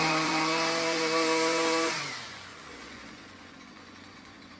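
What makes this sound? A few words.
string trimmer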